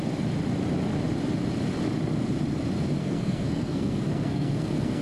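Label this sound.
aircraft engine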